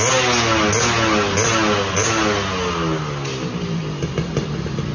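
Suzuki Xipo two-stroke engine, fitted with a Singer cylinder, blipped five times in quick succession about every half second. From about two and a half seconds in it settles to a lower idle with an irregular crackle from the exhaust.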